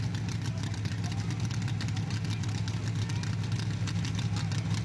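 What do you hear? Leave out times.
Alcohol dragster's engine idling, loud and steady, with a rapid, even patter of exhaust pulses.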